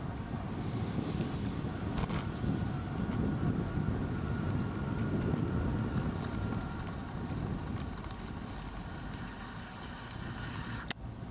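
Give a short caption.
Wind rushing over a handlebar-mounted camera and bicycle tyres hissing on wet pavement, with car traffic around. A few sharp knocks come through the mount.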